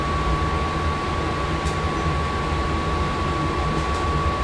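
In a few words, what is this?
plastic bag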